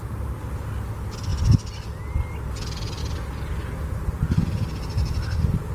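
Wind rumbling on the microphone, with one sharp thump a little under two seconds in. Three short, high, rasping buzzes come about a second and a half apart, the last one longest.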